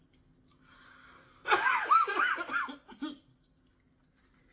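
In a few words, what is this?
woman's voice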